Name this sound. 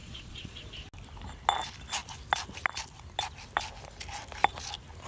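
hands squeezing lime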